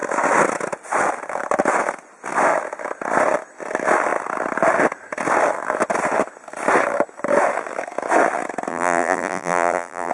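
Footsteps crunching in snow at a steady walking pace, a little under two steps a second.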